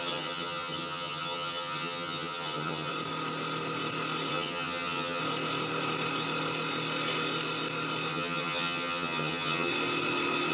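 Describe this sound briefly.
CNC wood lathe turning a wooden baseball bat blank at 2000 rpm while its motor-driven circular saw blade cuts along it on the final pass: a steady machine whine over the hiss of the blade cutting wood.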